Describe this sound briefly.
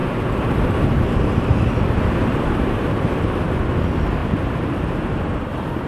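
Honda Beat 110 FI scooter's single-cylinder engine running steadily while riding, heard under steady wind rush on the microphone.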